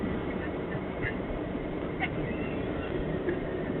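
Steady road and engine noise heard inside a moving car's cabin, with a few faint short ticks.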